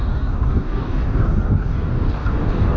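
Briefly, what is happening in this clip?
Mountain bike ridden fast downhill: heavy wind buffeting on the camera microphone over the rumble and rattle of tyres on dirt and gravel.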